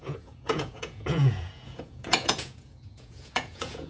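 Irregular metallic clinks and taps of a wrench and metal fittings as the fuel-line bolt on the fuel filter is tightened.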